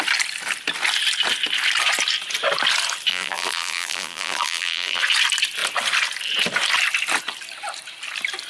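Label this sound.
hand mixing food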